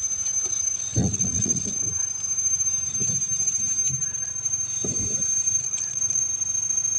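A steady, high-pitched insect whine from the forest, with a few soft low thuds as the stick pile is handled.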